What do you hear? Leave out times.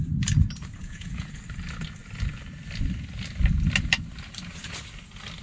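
A crossbow being handled and readied.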